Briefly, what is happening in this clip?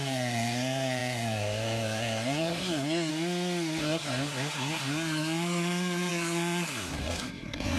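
Two-stroke chainsaw at full throttle ripping lengthwise through a large wood round. Its engine note dips and recovers again and again as it bogs in the cut.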